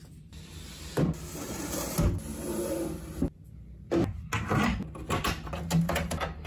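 Sped-up clicks and knocks of white drawer-unit panels and hardware being handled and fitted together. A hissy stretch with a couple of knocks comes first, then about halfway through a quick run of sharp clicks and knocks.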